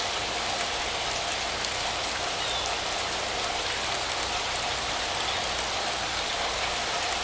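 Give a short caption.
Steady rain: an even hiss with faint scattered ticks of drops.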